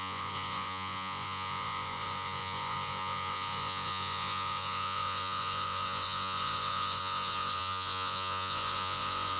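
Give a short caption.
A TAFE tractor's diesel engine running steadily under load while pulling a rotary tiller through the soil, with a steady high whine over the engine note.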